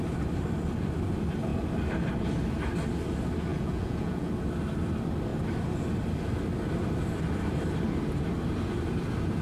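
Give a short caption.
Freight cars of a manifest train rolling past at speed: a steady rumble of steel wheels on rail with clickety-clack over the joints.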